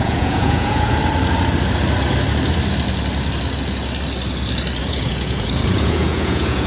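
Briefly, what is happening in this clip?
New Holland 3630 tractor's three-cylinder diesel engine running steadily under load, a continuous low drone as it hauls a loaded trolley through soft, waterlogged paddy-field mud.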